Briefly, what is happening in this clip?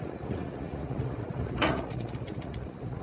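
Steady low drone of ship engines mixed with wind on the microphone. A few short clicks break through.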